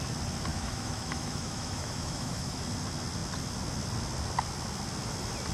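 Steady high-pitched insect buzzing, crickets or similar, over a low rumble, with a few faint short chirps, the clearest about three-quarters of the way through.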